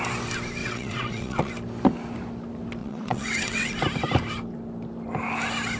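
Fishing reel being cranked to bring in a hooked fish, giving a squeaky, wavering whine in three spells of a second or so, with a few sharp knocks of gear between them. A steady low hum runs underneath.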